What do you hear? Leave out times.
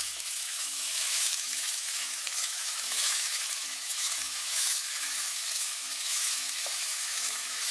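Sliced potatoes frying in hot oil and onion in a stainless steel pot, sizzling steadily while a wooden spoon stirs and scrapes them, with small clicks and knocks against the pot.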